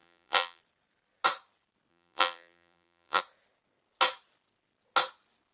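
Pyramid-shaped mechanical metronome ticking steadily, seven ticks just under a second apart.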